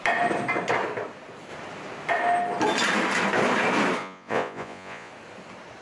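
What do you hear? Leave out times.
Sledgehammer striking the old diesel engine's rusty metal parts.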